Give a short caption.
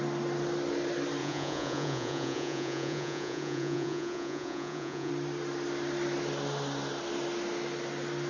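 Simplicity 7350 upright vacuum's 12-amp two-stage motor running on carpet: a steady motor hum over rushing air, swelling gently now and then as the vacuum is pushed along.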